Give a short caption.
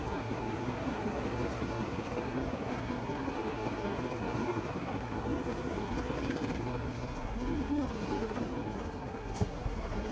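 Class 14 diesel-hydraulic locomotive running with a steady engine whine over a dense rumble, with wheels clicking over rail joints.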